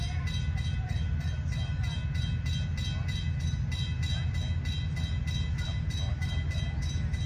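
Endeavour-class diesel railcar set approaching, its diesel engine running with a steady low rumble.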